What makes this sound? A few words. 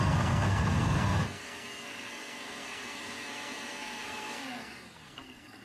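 furnace burner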